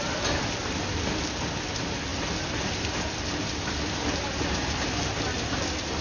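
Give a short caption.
Steady rush of heavy monsoon rain and waterfall spray, with empty BOXN freight wagons rolling past on the track underneath.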